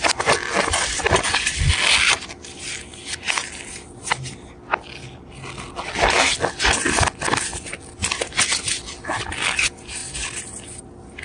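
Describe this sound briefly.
Paper leaflets and a thin cardboard sleeve from a smartphone box handled by gloved hands: the paper rustles and crinkles in irregular bursts, with sharp little clicks and taps of the card.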